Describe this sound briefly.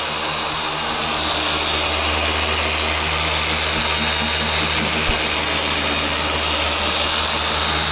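Handheld electric orbital polisher running steadily, its foam pad working compound into a car's single-stage paint.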